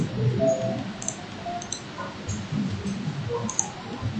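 A few faint computer mouse clicks, spread over the few seconds.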